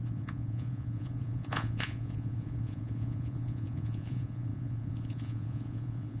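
Small plastic clicks of a keycap being pressed down and snapped onto its k18 scissor hinge on an Acer Aspire One D150/D250 laptop keyboard. The two sharpest snaps come about one and a half seconds in, with lighter ticks after, over a steady low hum.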